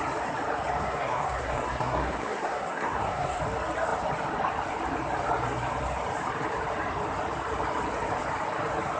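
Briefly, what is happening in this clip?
Shallow river water rushing steadily over rocks and small rapids.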